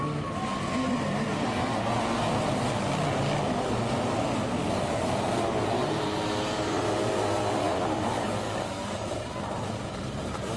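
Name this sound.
motorcycle engines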